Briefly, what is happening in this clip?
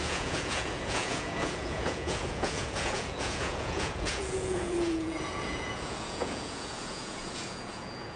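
Kawasaki R62 subway train pulling into the station and coming to a stop: steel wheels clacking over rail joints.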